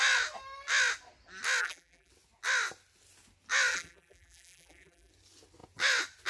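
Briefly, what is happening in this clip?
Crows cawing, scolding a person walking below them.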